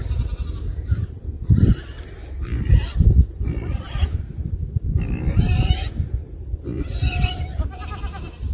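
Nigerian dwarf goats bleating: several short, wavering calls, the clearest in the second half, over a few low thumps.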